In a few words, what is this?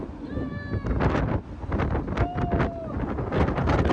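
wind noise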